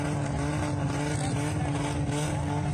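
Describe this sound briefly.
Demolition derby cars' engines running loudly together.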